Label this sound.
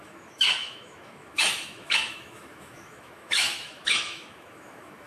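parakeet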